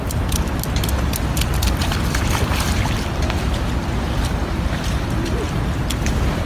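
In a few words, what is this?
puddle splashing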